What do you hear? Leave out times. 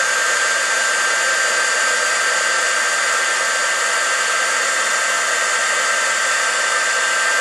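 Handheld embossing heat gun running steadily, a fan's rush with a thin high whine, as it melts ultra thick embossing enamel.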